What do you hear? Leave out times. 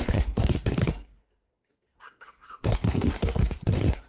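Ground fountain firework crackling, a dense run of rapid sharp pops.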